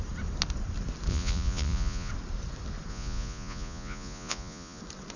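Wind rumbling on the microphone, with a few short, soft chirps from Canada jays and several sharp clicks. The rumble eases off toward the end.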